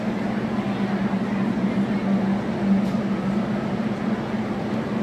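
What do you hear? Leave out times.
Steady background din of a poultry show barn: a constant low hum under an even wash of noise and faint distant chatter.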